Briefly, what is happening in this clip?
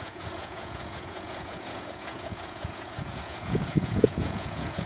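Electric chaff cutter (fodder chopper) running, its motor and flywheel giving a steady hum with a rapid even beat.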